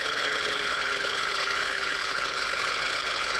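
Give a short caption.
Parkside PWBS 180 A1 wall and floor sander's 1050 W motor switched on and running with no load, its 180 mm sanding pad spinning in the air.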